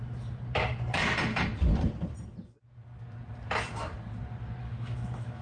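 A loaded barbell clanking into the squat stands, its iron plates rattling for about a second, after a sharper knock just before. A shorter, sharp noise follows a few seconds in, over a steady low hum.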